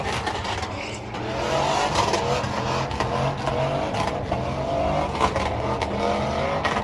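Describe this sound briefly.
Vehicles drifting: engines revving up and down hard while the tires squeal and slide.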